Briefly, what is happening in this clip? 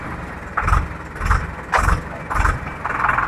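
Sonalika tractor's diesel engine labouring up a rocky off-road slope.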